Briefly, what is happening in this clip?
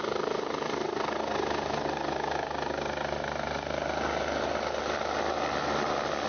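Twin-turbine BK 117 air-ambulance helicopter taking off and flying over, its rotor and turbines running loud and steady.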